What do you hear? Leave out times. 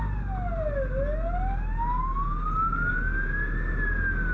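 Fire engine's wail siren.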